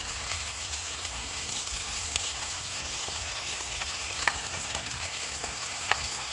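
A pan of ground-meat and tomato sauce sizzling steadily on the stove while cream sauce is added and stirred in, with a few sharp clicks scattered through it.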